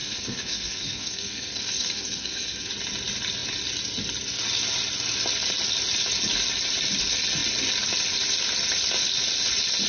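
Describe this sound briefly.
Chicken pieces frying in hot fat in an enameled cast iron Dutch oven, a steady sizzle being browned.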